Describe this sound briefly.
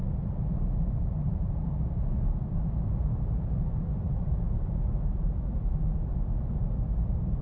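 Scania P410 truck under way, heard from inside the cab: a steady engine drone with road noise, running evenly without a break.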